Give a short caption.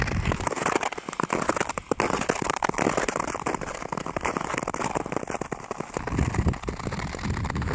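Nordic skate blades scraping and crackling over snow-covered natural lake ice.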